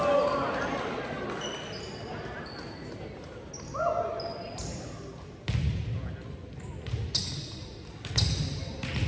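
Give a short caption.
Volleyball play in an echoing gym: the ball thumps on the hardwood floor several times and is struck with sharp smacks.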